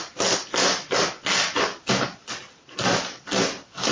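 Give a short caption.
A plastic mailer bag being torn open and rustled by hand.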